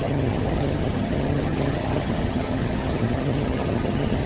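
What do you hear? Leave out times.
Steady rumble of a WMATA 2000-series Metro railcar running on its rails, heard from inside the car as the train passes from open track into a tunnel.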